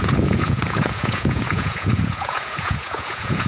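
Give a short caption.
Shallow floodwater rushing across a path, with irregular splashing and low rumbles as someone wades forward through it.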